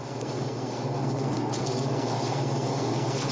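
Curved knife slicing fat and outer skin off a piece of game meat on a stainless-steel table: soft, steady scraping and squishing that grows louder, with a couple of light clicks of the blade against the steel, once in the middle and again near the end. A steady low hum runs underneath.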